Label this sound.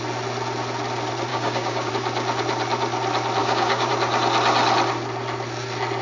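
drill press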